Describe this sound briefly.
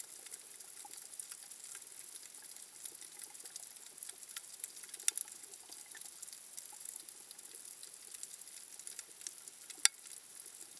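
Underwater coral-reef ambience: a dense, fine crackling with sharp clicks now and then, a few of them much louder.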